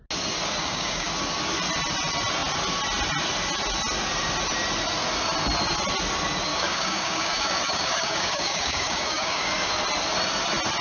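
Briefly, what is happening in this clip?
Cordless stick vacuum cleaner running steadily with a high motor whine, its head being passed over a dog's fur.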